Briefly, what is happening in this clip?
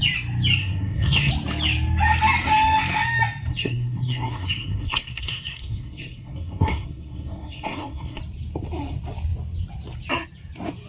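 Chickens clucking in short, repeated calls.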